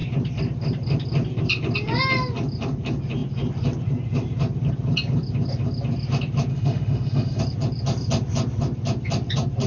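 Coloured pencil scratching back and forth on paper in quick, even strokes over a steady low hum. About two seconds in comes one short call that rises and falls in pitch.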